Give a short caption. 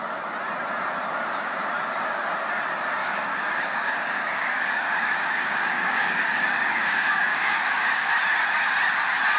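A huge flock of snow geese honking all at once in a dense, continuous din as the birds lift off together.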